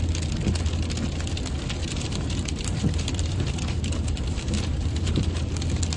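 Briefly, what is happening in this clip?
Vehicle cabin noise while driving on a wet road: a steady low engine hum under tyre and road noise.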